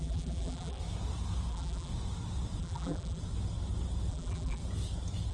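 Shellac poured in a thin stream from a cut-open spray can into a glass jar, a faint trickle over a steady low hum, with one light click about halfway through.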